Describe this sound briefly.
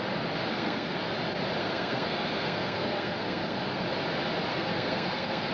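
Steady, even hiss with no other events: the background noise of an early-1980s home video camera recording in a quiet room.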